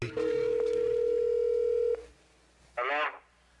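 A telephone ringing tone as heard down the line by the caller: one steady, single-pitched ring lasting about two seconds. A short spoken answer through the phone follows about a second later.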